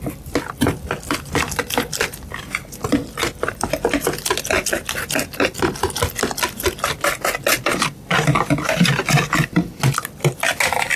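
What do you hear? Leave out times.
Wire balloon whisk beating thin-pancake batter in a plastic bowl: fast, steady clicking and scraping of the wires against the bowl.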